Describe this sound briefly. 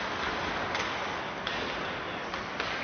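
Ice hockey play on a rink: skates scraping the ice, with several sharp clacks of sticks and puck over the steady hall noise of the arena.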